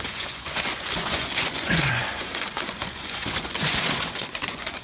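Dry branches, twigs and dead leaves crackling and snapping as someone pushes through a brush pile, in irregular cracks with the loudest snaps about four seconds in.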